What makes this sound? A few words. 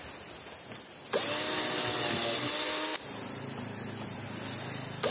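cordless drill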